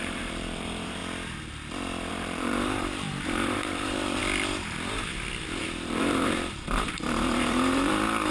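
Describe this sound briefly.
Dirt bike engine revving up and falling back again and again as the rider works the throttle along a rough trail, with several sharp knocks and clatters from the bike as it hits bumps.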